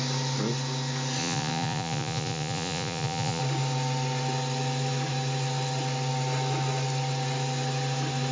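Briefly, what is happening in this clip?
Wanhao Duplicator 4 3D printer running mid-print: a steady machine hum made of several constant tones, with faint brief changes now and then.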